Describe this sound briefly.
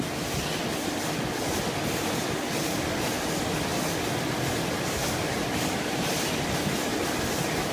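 Steady noise of textile factory machinery running in a large production hall, with faint steady hum tones and a fine clatter over it.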